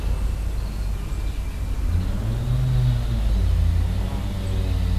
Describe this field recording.
In between trees and bushes near to a field. The sound of several birds and the tree leaves in the mild late summer wind. A bee flying close to the microphones and from the distance the sound of cars and other motor engines at work. Walsdorf, Vögel, Bienen und Motoren, Zwischen Bäumen und Büschen neben einem Feld. Das Geräusch von mehreren Vögeln und der Baumblätter im milden Spätsommerwind. Eine Biene fliegt nahe an der Mikrophon heran und aus der Ferne das Geräusch von Autos und anderen Motoren bei der Arbeit. Walsdorf, abeilles et moteurs, Entre des arbres et des buissons, à proximité d’un champ. Le bruit de plusieurs oiseaux et des feuilles des arbres balancées par le doux vent de la fin de l’été. Une abeille volant près du microphone et, dans le lointain, le bruit de voitures et d’autres moteurs en action.